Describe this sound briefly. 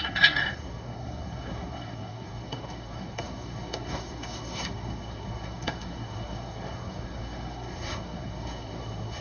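Blacksmith's hammer striking steel on an anvil.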